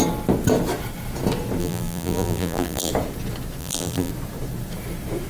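A few light, sharp clicks and knocks of metal tube fittings and purge lines being handled and connected, over a faint steady low hum.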